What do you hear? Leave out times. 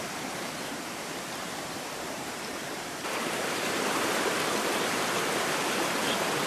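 Shallow rocky river running over stones and small riffles.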